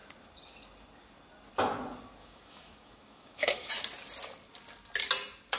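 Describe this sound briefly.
Kitchen utensils and dishes clattering: scattered clinks and knocks.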